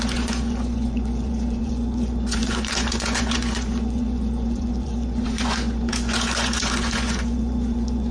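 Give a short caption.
Several short bursts of clicking, rattling and scraping from kitchen work at the pot as Parmesan is added to the Alfredo sauce, over a steady low hum.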